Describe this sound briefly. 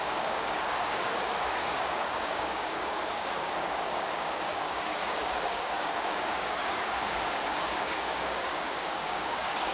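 Several postwar Lionel O-gauge trains, Alco F-A2 diesels among them, running at once on tubular three-rail track.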